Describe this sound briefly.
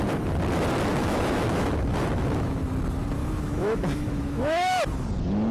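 Motorcycle engine running at speed under heavy wind rush on the microphone, with a steady engine note for most of the ride.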